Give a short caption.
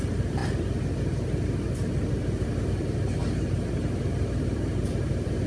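Steady low electrical hum of room machinery, with a few faint scattered clicks.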